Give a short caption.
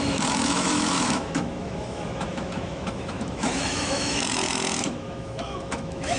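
Cordless drill driving screws into a metal case in five short runs.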